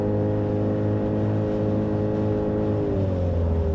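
Outboard motor on an inflatable boat running steadily under way; its revs drop a little about three seconds in.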